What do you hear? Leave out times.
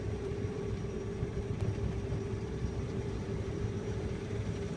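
Self-propelled windrower running steadily while cutting canola, heard from inside the cab.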